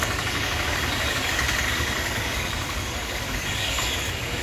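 Outdoor traffic noise: vehicle engines running over a steady low rumble, with no single sound standing out.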